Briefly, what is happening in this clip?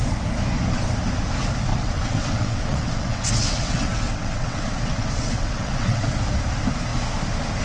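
Steady low rumble of an R62A subway train on the 7 line, heard from inside the car at its front window.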